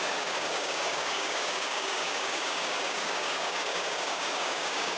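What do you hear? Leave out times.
Steady rush of running water in koi farm holding tanks, an even noise that holds without a break.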